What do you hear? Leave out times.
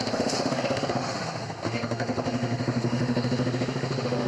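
The 10.50 engine of a home-built sanedo mini tractor running at a steady idle with an even, rapid chugging beat.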